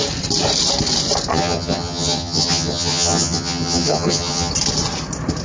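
Soaked white rice poured and pushed by hand from a metal bowl into a rice cooker pot of onions and garlic frying in olive oil: the oil sizzles with a steady hiss while the grains patter in with many small clicks. The sizzle thins out near the end.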